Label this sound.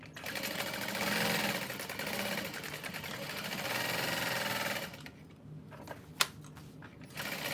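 sewing machine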